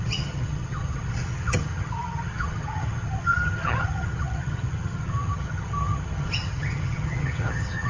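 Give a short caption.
A Radio Flyer EZ Fold wagon's frame being folded by hand, giving a few sharp clicks and knocks.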